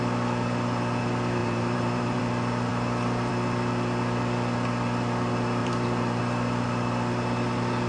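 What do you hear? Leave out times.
Steady electric hum of running shop machinery, one even pitch throughout.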